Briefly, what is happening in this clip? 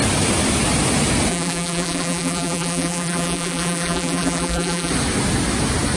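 Rain-swollen waterfall and cascading white water pouring over granite ledges: a steady, even rush of water.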